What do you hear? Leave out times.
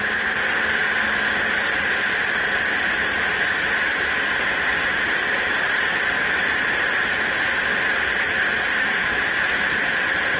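Wind rushing over a helmet-mounted action camera's microphone on a motorcycle at steady road speed: a loud, even rush in which no engine note stands out.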